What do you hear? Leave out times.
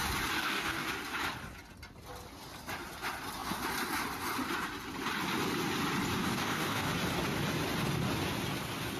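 Heavy landfill machinery running over the trash pile: a steady engine rumble with three long, loud surges of grinding noise as trash is pushed and crushed.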